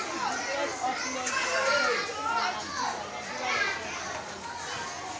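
A crowd of children's voices talking and calling over one another, a continuous babble of kids' chatter.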